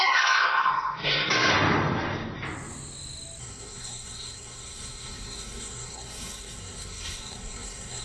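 Metal grille gate creaking, then slamming with one loud metallic clang about a second in. After it, a steady high chirring of crickets.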